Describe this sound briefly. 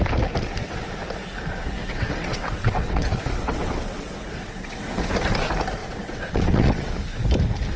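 Wind buffeting the microphone while a mountain bike rolls fast over a dirt trail, its tyres crunching and the bike rattling and knocking over bumps.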